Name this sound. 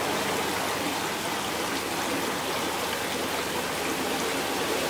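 lock water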